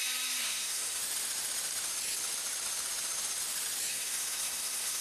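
Small CNC router spindle running with a fine engraving bit milling the copper of a PCB: a steady whirr. A louder, hissier layer drops away about half a second in, and two brief scraping ticks come about two and four seconds in.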